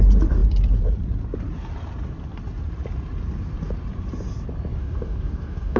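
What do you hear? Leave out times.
A car driving.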